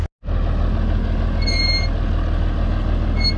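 Farm tractor's diesel engine running steadily at low speed while it pulls a plastic-mulch-laying machine. The sound drops out for an instant near the start, and a brief high-pitched squeak or beep comes about one and a half seconds in.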